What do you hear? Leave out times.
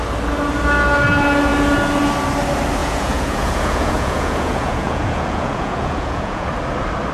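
Multi-tone air horn of an approaching NCA diesel-electric freight locomotive.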